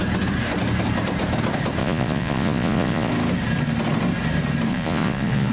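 1944 Harley-Davidson WLC's 45 cubic inch flathead V-twin running steadily on its first start, a couple of seconds after catching, its revs wavering slightly.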